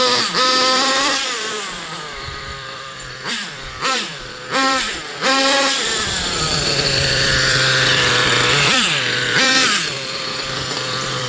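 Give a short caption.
Thunder Tiger Pro .70 BX two-stroke nitro engine in an EK4 S2 RC monster truck, revving in quick blips again and again between a steady idle. Later there is a longer stretch held at higher revs.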